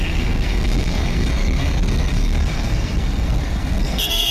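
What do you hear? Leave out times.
Heavy road traffic, trucks and cars passing at low speed, a loud steady low rumble.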